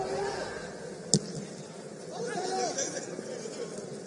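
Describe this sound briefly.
Football players shouting and calling to one another on the pitch, short rising and falling calls over a steady background hum of the ground.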